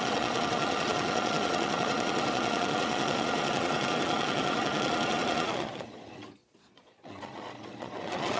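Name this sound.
sewing machine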